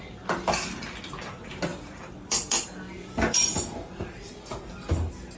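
Stainless steel pot and utensils clinking and knocking on a gas stove top as a pot of soya chunks is set on to boil. A scatter of sharp metal clinks, the loudest about two and a half and three and a half seconds in.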